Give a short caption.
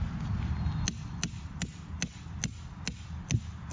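Hammer blows driving a stake into soft ground.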